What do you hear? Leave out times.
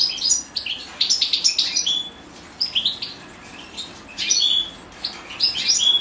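European goldfinches chirping in rapid high twitters throughout.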